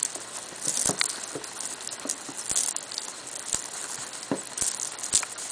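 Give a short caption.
A mating pair of African pygmy hedgehogs moving on fleece bedding: steady rustling with many small, irregular clicks and taps.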